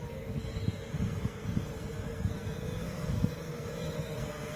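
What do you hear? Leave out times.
Small electric motors spinning an overlapped propeller rig, a steady whine with a slightly wavering pitch over a low rumble, starting abruptly.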